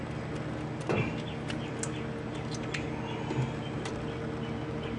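Light metallic clicks and taps as hands work a 17 mm mounting bolt into a new alternator's bracket, trying to line up the holes. A steady electrical hum runs underneath.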